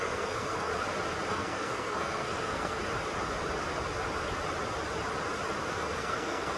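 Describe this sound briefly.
Steady rain, a dense even hiss.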